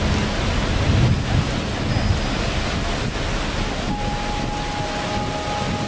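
Steady roar of rushing water, an even hiss across all pitches with a low rumble underneath.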